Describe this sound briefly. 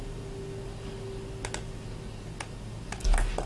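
Scattered sharp clicks of a computer keyboard and mouse being worked.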